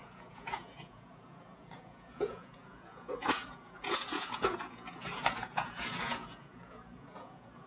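Handling noise from a stainless steel bowl of apple peels being lifted off a dial kitchen scale: a few light clicks, then three short spells of scraping and rustling in the middle.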